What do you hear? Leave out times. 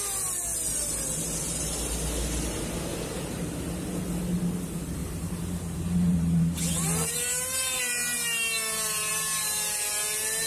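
Handheld electric planer shaving along a timber beam: a steady cutting hiss, with the motor's whine dipping and recovering in pitch as it loads and unloads on each stroke.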